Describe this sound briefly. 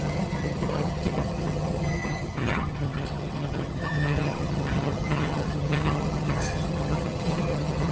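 Komatsu PC200LC excavator's diesel engine running steadily as it travels on steel tracks, with short squeaks and scattered clanks from the track chains and rollers.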